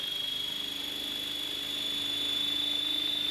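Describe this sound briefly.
Electric 500-size RC scale UH-1H helicopter spooling up on the ground.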